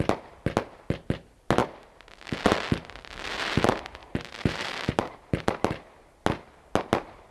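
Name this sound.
fireworks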